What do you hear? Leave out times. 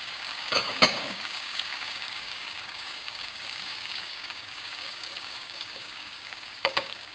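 Bacon and onion frying in a skillet.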